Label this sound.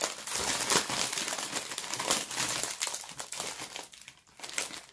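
plastic bag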